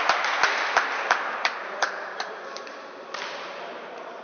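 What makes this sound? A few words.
knocks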